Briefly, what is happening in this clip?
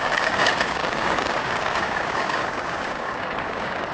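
Trek 4900 mountain bike rolling along a gravel forest road, heard from the handlebar: a steady crunch of tyres on gravel with many small rattles and clicks from the bike, mixed with wind on the microphone.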